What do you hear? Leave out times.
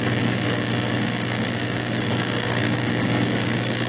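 Hobart welder in use: a steady electrical hum under a continuous crackling hiss from the welding arc.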